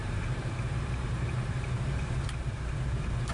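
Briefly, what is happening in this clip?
Steady low road and engine rumble inside the cabin of a 2005 Nissan Bluebird Sylphy under way at moderate speed.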